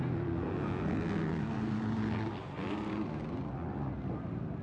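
Motocross dirt bike engines racing on the track, several at once, their pitch rising and falling as the riders work the throttle through the corners.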